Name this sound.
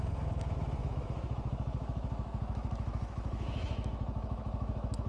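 motorcycle engine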